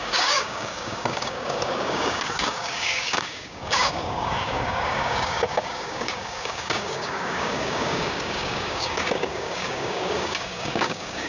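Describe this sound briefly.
Skateboards rolling on concrete and asphalt, a steady rolling rumble broken by many sharp clacks of the boards as tails pop, boards land and trucks strike.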